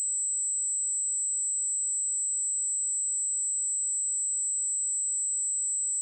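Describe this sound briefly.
A single steady, high-pitched 7752 Hz sine-wave test tone, held at constant level.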